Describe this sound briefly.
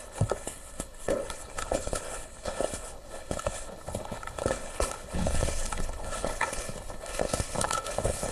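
Hands crushing pressed baking soda discs, the chalky blocks crunching and crumbling into powder that trickles into a plastic tub. It sounds like dense, irregular crackling made of many small sharp crunches, with a few louder snaps.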